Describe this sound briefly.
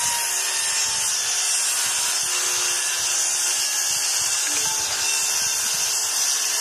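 Handheld circular saw starting with a rising whine and cutting through a wooden board, running steadily under load.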